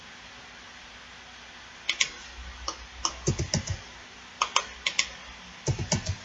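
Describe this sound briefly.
Computer keyboard keys clicking in irregular clusters of keystrokes as shortcuts are pressed.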